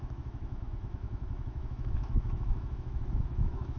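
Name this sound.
motorcycle engine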